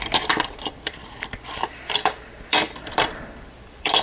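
Paper dollar bills being handled as a stack, giving short crisp rustles and crackles about half a dozen times.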